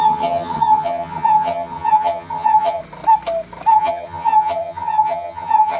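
Antique German three-weight cuckoo clock's bellows pipes calling cuck-oo, a higher note then a lower one, about a dozen times in steady succession as the clock strikes the hour, each call with a click from the movement. The calls stop near the end.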